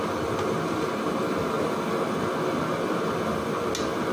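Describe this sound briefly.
Steady, even noise.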